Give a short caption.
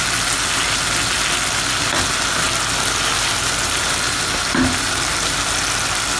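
King prawn curry with aubergine and potato sizzling steadily in a frying pan while a wooden spoon stirs it. There are a few sharp knocks of the spoon against the pan.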